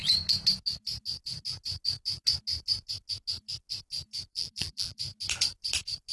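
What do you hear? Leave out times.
A lovebird's ngekek: one long, unbroken chatter of rapid, evenly repeated high notes.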